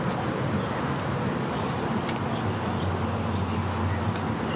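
Steady outdoor background noise with a low droning hum underneath and a few faint ticks.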